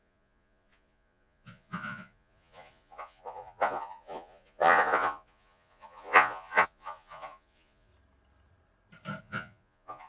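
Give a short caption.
Irregular metallic clinks, scrapes and knocks as rusty coiled-wire heating elements are worked loose and lifted out of an antique electric heater's sheet-metal tray.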